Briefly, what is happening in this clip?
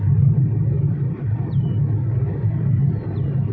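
Car driving on a paved country road, heard from inside the cabin: a steady low rumble of engine and tyres. A few short, high chirps that glide downward in pitch sound over it.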